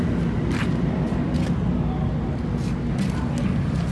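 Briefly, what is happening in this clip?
Yamaha 125ZR's two-stroke single-cylinder engine running steadily at idle, its low hum shifting slightly in pitch, with occasional light clicks.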